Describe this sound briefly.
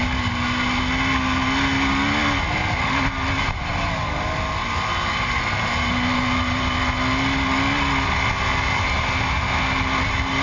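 Dirt bike engine held at high revs at speed, its pitch wavering slightly, with wind noise on the microphone.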